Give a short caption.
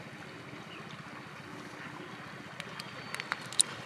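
Geologist's hammer tapping a steel chisel into crumbly weathered rock: sharp clicks in short irregular runs.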